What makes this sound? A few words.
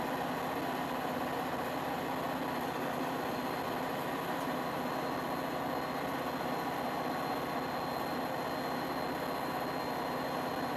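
diesel locomotive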